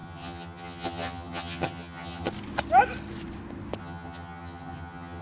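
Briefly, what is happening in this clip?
A thrower's shoes stepping and scuffing on a concrete throwing circle.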